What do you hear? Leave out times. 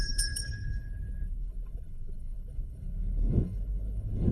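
Car driving on the road: a steady low rumble of engine and tyres.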